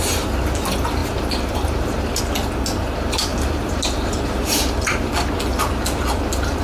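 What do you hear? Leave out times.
People chewing noodles with their mouths close to the microphone: a scatter of short, wet mouth clicks and smacks over a steady low hum.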